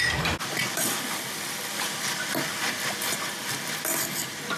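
Metal spoon stirring spinach in a stainless steel pot, clinking and scraping against the pot's side in several sharp knocks, the loudest about two and a half seconds in.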